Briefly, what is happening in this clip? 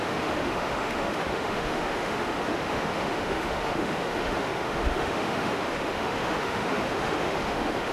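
Fast, shallow mountain river rushing over a stony bed, a steady, even rush of water.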